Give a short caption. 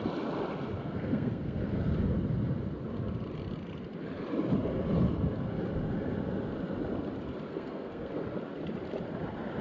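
Sea surf washing and surging against a rocky cliff, with wind buffeting the microphone.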